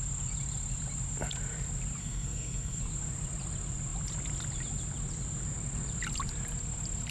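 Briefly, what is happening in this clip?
Muffled low rumble of shallow creek water moving around a GoPro in its waterproof housing as it is held at the water surface, with a couple of faint clicks and a steady high-pitched tone.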